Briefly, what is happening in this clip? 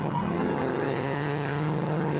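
Race car engines running hard in a figure-eight race, several at once.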